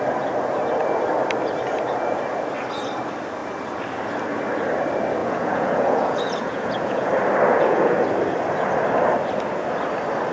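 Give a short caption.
Airbus A350 airliner on final approach with its landing gear down: the distant jet noise of its Rolls-Royce Trent XWB engines, a steady rushing sound that swells and eases slightly, with a few faint ticks above it.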